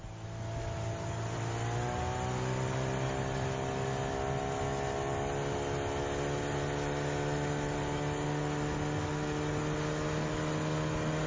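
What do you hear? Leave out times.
Outboard motor of an inflatable Zodiac boat running under way.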